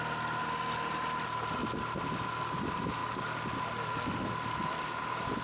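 Boat motor running steadily, a constant high whine over a low hum. From about one and a half seconds in, irregular low thumps and buffeting come over it.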